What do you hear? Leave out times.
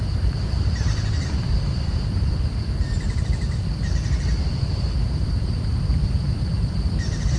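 Outdoor wildlife ambience.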